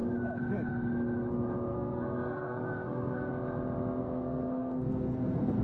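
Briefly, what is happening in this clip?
BMW E36 M3's straight-six engine heard from inside the cabin, pulling hard at high revs on track. Its pitch drops and climbs back several times as the driver lifts and changes gear.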